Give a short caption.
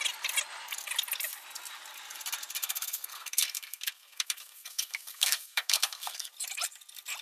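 Cordless drill boring through the bus's sheet-metal interior panel in four short bursts, its motor whine bending in pitch as the bit bites. Scattered clicks of handling come before the bursts, and a longer stretch of scraping and clicking follows as the bracket is fitted.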